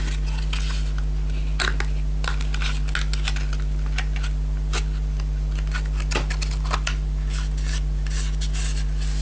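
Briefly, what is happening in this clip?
Thin plywood parts of a wooden model kit being handled.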